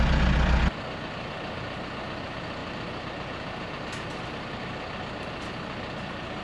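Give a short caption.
Tractor's diesel engine running steadily, loud and close from inside the cab. For a long middle stretch it is quieter and hissier, with a few faint clicks.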